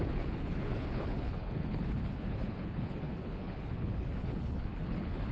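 Wind rushing over the microphone of a paraglider in flight: a steady, heavy low rumble.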